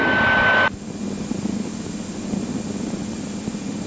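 A brief radio hiss with a steady whistle-like tone cuts off about a second in, followed by the steady cabin noise of a Cirrus SR22 taxiing in rain: engine and propeller running at low taxi power.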